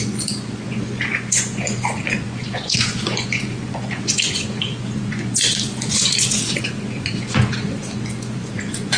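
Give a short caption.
Close-up mouth sounds of a person chewing and biting food.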